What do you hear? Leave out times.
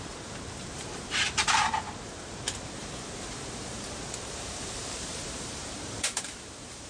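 Steady hiss with a few short knocks and clatters from hand work with tools and fittings during mounting.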